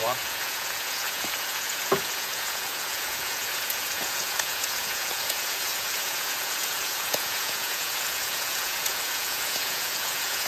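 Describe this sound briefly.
Steady sizzle of squirrel meat frying in oil in a wok over a wood fire, with an occasional sharp click.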